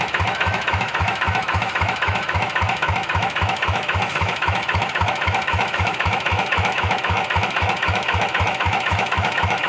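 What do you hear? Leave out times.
Kubota walk-behind hand tractor's single-cylinder diesel engine running steadily under load while tilling, with a quick, even chugging beat.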